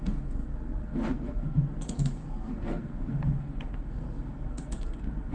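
Scattered clicks from a computer mouse and keyboard, irregular, with a quick run of clicks about four and a half seconds in, over a low steady hum.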